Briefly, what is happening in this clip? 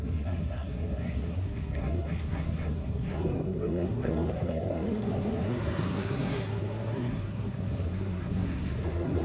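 A pack of Brisca F2 stock cars racing, several engines revving up and falling back over and over as they accelerate down the straights and lift for the bends, over a steady low engine drone.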